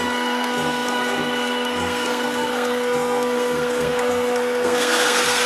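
Jigsaw factory machinery running with a steady hum and a fast, light ticking. A louder hiss lasts about a second near the end.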